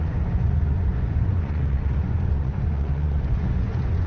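Steady low rumble heard inside a car's cabin: engine and road noise.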